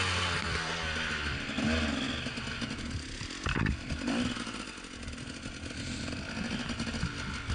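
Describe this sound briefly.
A 2014 KTM 250 XC-W two-stroke dirt bike engine revving up and down under the rider.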